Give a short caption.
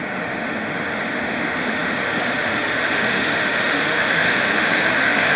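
Black Cat Titanium Fountain firework burning.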